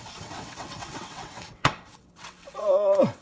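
Omelette being flipped in a frying pan: eggs sizzling with scraping in the pan, a sharp knock about one and a half seconds in, then a short falling groan of dismay near the end as the flip partly fails.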